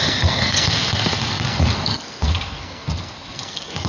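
Basketballs bouncing on a gym floor during a team shooting warm-up, irregular dull thuds from several balls, thinning out after about two seconds, with one sharp knock about four seconds in.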